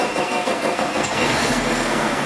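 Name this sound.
diesel engine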